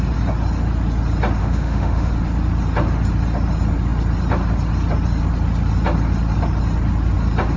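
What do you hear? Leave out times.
City bus diesel engine idling steadily, heard from inside the cabin.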